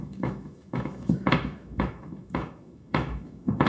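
Screw being driven by hand with a screwdriver into pine wood: faint short creaks and clicks with each twist, irregular, a few a second.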